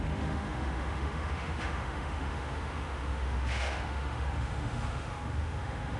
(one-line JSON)
{"title": "Da'an District, Taipei - Construction", "date": "2012-02-06 11:19:00", "description": "Construction, Sony ECM-MS907, Sony Hi-MD MZ-RH1", "latitude": "25.01", "longitude": "121.55", "altitude": "14", "timezone": "Asia/Taipei"}